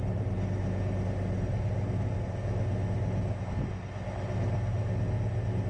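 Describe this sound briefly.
Engine of a knuckleboom crane truck running steadily, powering the crane's hydraulics during a lift.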